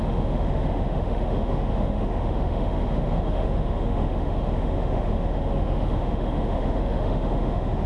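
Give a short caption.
Helicopter in flight heard from inside the cabin: a steady, low drone of engine and rotor that does not change.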